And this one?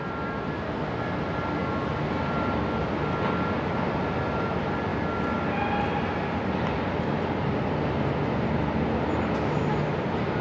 Soundscapes > Urban
Puerto Lejano Valparaiso
Soundscape of Valparaiso's harbour. Distant and general sounds of cranes and machinery.
Harbour, america, south, field, recording, Valparaiso, Chile